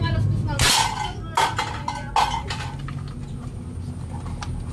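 Homemade PVC toy gun firing: three sharp bangs about three-quarters of a second apart, the first one the loudest, the last two followed by a short ring.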